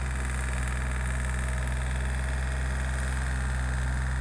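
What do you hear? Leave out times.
Compact tractor's engine running steadily as it drives a rear-mounted rototiller through garden soil, a low, even drone that does not rise or fall.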